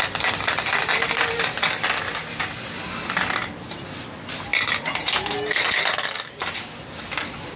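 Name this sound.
metal clatter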